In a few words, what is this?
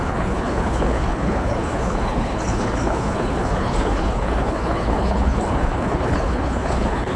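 ambient noise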